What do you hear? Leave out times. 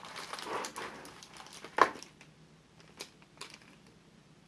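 Thin plastic packaging bags crinkling as the clipper attachments are handled and unpacked. The crinkling comes in several bursts.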